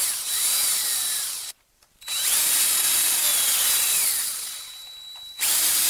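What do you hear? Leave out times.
Light clicks and rattles of plastic parts being handled.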